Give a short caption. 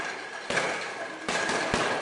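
Boxing gloves striking a hanging punching bag in a series of irregular sharp punches, often landing in quick pairs.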